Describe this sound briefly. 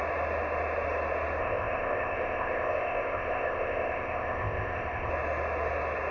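Steady hiss from an Icom IC-910H transceiver's receiver listening on 432 MHz for a moonbounce (EME) signal.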